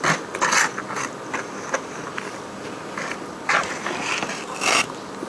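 Close-miked eating sounds: a handful of short, crisp chewing crunches, with a plastic fork scraping and tapping in a styrofoam takeout box as coleslaw is lifted out.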